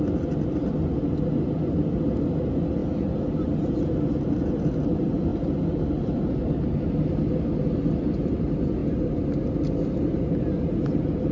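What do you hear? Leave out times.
Steady cabin noise inside an Airbus A320neo in flight: a low, even rumble of the engines and the airflow over the fuselage, with a faint steady hum.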